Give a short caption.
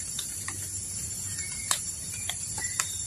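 Tropical forest ambience: a steady high-pitched insect drone with scattered sharp ticks and snaps.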